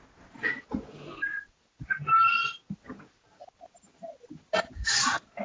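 A short high-pitched animal call about two seconds in, and a brief hissing burst about five seconds in.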